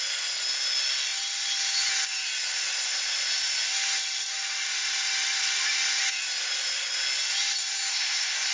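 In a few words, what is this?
table saw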